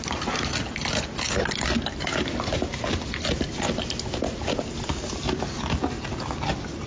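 A sheepadoodle crunching a piece of carrot: faint, irregular crisp crunches and clicks.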